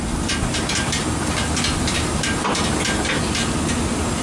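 Steak sizzling on a hot flat-top griddle: scattered irregular crackles and pops over a low steady background, with one louder pop a little past halfway.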